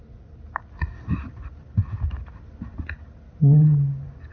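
Scattered faint clicks and knocks of a camera being handled up close, with a brief low man's vocal sound, like a hum, about three and a half seconds in.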